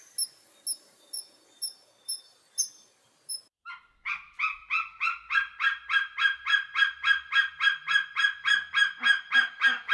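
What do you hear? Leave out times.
A sequence of bird calls.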